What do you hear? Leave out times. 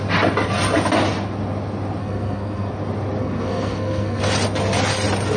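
Metal pizza peel scraping and knocking against the oven's stone floor and ledge as a pizza is slid out.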